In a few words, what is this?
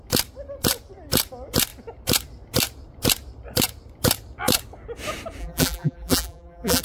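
airsoft gun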